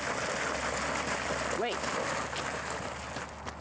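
Bicycle tires dragged by a pulling dog scraping along the ground, a steady rough noise that dies away near the end as the dog stops.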